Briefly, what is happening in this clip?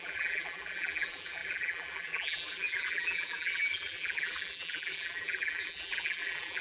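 Bush ambience.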